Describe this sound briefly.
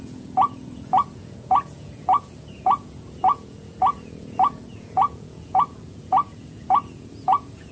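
A recorded white-breasted waterhen call played through a speaker as a lure.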